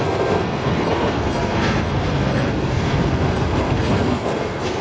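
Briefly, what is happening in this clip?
Freight train's covered hopper cars rolling past, with a steady rumble and wheels clacking over rail joints.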